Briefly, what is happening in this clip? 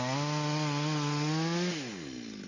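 Chainsaw cutting wood, its engine pitch sagging and rising again over and over as the chain bites and frees.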